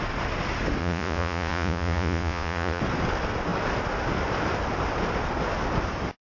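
Wind rushing over the microphone of a motorcycle travelling at road speed, mixed with road noise. The sound cuts off abruptly to dead silence about five and a half seconds in.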